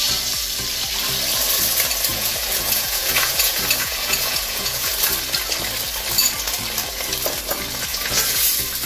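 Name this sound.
frying egg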